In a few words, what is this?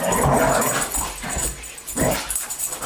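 dog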